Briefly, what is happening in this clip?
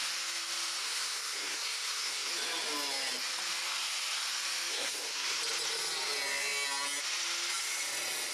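Angle grinder with a thin cut-off wheel cutting through rusty sheet-steel car firewall: a steady whine whose pitch wavers as the wheel bites and eases in the cut.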